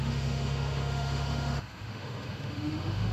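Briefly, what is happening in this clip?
Heavy construction machine's diesel engine running.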